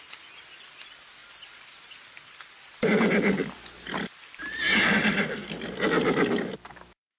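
A horse neighing and whinnying loudly in two long bursts, starting about two and a half seconds in after a faint hiss, then cutting off abruptly.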